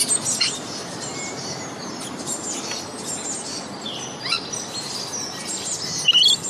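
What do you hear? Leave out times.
Birds chirping and calling over a steady background hiss.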